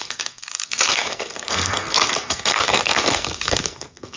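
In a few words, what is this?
plastic wrapper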